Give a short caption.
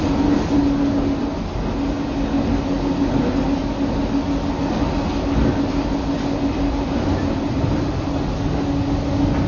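DFW Skylink automated people mover (Bombardier Innovia APM 200) running along its elevated guideway, heard from inside the car.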